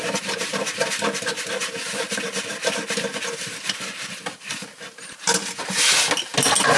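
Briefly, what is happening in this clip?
Metal compression fittings of a 3/8-inch retrofit tee on a sink's cold-water shutoff valve clicking, clinking and scraping as they are handled, threaded together and tightened with wrenches. The clicks are irregular and come in denser spells.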